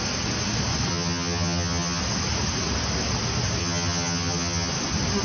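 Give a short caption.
Honeybees buzzing at the entrance of a nucleus colony hive.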